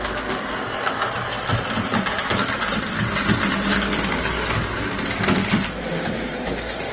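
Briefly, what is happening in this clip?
Hornby OO gauge Class A4 'Mallard' model steam locomotive running on the layout track, a steady mechanical running noise from its motor and wheels with a fast patter of light clicks. It has just been serviced, with the tender wheels de-fluffed, cleaned and oiled.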